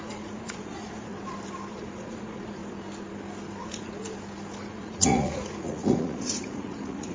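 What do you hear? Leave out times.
Background voices, children's among them, calling out now and then over a steady low hum.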